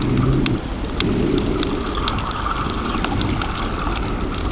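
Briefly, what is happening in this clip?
Underwater sound from a camera held below the surface while snorkelling over a coral reef: a low, muffled sloshing of water with many scattered sharp clicks and crackles.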